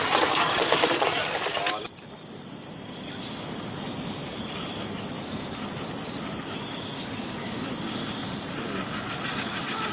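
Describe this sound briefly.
Steady high-pitched chorus of insects from the surrounding forest.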